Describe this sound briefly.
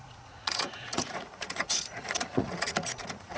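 Hand ratchet clicking in short, irregular runs as the negative battery cable's terminal clamp is tightened onto the battery post.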